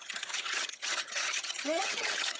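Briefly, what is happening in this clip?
A plastic foil blind-bag packet of a Hairdorables Pets toy crinkling and crackling in a child's hands as it is handled and worked open.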